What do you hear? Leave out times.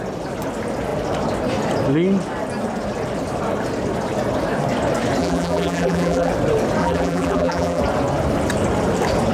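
Steady rushing noise like running water, unbroken throughout.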